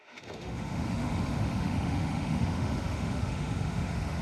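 Handheld leaf blower running steadily, blowing air into a wood fire to fan the flames up: a steady rushing roar that comes in about half a second in.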